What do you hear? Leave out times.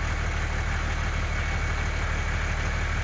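Insects trilling steadily.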